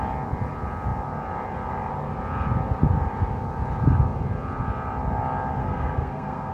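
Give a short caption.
Vietnamese singing kite's hummer (giăng) droning in a strong wind: a steady, many-toned hum that holds its pitch throughout.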